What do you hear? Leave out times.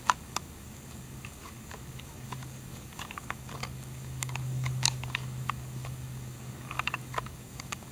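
Sparse small clicks and taps of plastic and metal parts being handled and worked loose in the opened frame of a Daisy Power Line 340 BB pistol.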